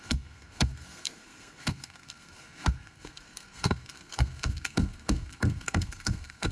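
Small hatchet chopping a notch into an upright wooden pole: sharp wooden chops, a few spaced out at first, then a quicker run of about three a second from the middle on.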